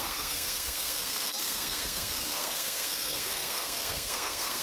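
Pressure washer jet spraying water over a car engine bay: a steady, even hiss of spray.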